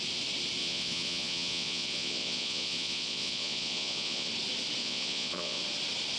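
A dense chorus of cicadas buzzing steadily in midsummer, with a single short click about five and a half seconds in.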